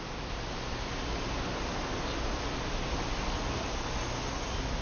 Soundscapes > Nature
Cicadas W breeze
Field recording of cicadas with the wind rustling branches
Recording, Natural, Summer, Nature, Day, Bug, Cicada